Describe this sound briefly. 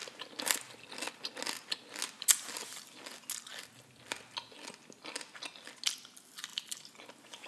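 Crunchy tortilla chips bitten and chewed right at the microphone.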